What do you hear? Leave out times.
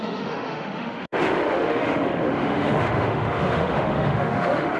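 Formation of jet aircraft flying past trailing display smoke, their engine noise a loud, steady rush.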